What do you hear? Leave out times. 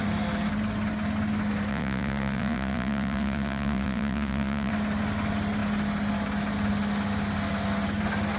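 Bobcat 323J mini excavator's small diesel engine running at a steady speed with an even hum, while its hydraulic boom and bucket are worked.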